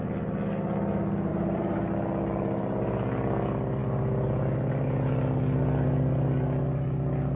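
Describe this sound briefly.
Airplane flying over.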